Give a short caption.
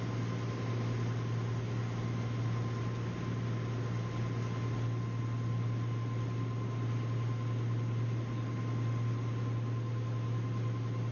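A boat's motor running steadily at cruising speed, a constant low drone with a rushing hiss of water and wind over it.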